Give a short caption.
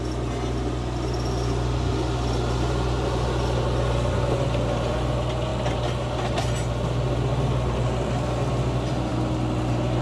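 Vermeer tracked mini skid steer's engine running steadily while the machine moves logs with its grapple and drives across the yard. A few light clicks or knocks come through over the engine.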